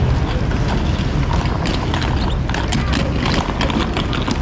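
Outdoor street noise: a steady low rumble, joined about two seconds in by a run of irregular clicks and taps.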